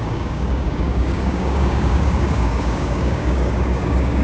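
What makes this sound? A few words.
excavator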